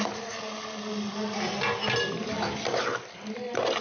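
Ladle stirring marinated chicken into gravy in a metal cooking pot, knocking against the pot four times about a second apart, over a steady low hum.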